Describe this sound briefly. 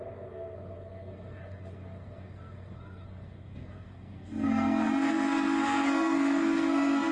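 Steam locomotive chime whistles blowing a series of blasts.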